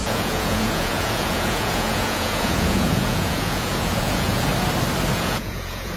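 Heavy rainstorm: a dense, steady rushing noise of pouring rain, wind and running floodwater. It drops abruptly to a slightly softer storm hiss about five and a half seconds in.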